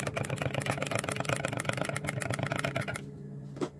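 A spoon stirring a drink in a stainless steel mug, clinking rapidly against the metal sides, stopping a little after three seconds, then one sharp tap near the end. A steady low hum runs underneath.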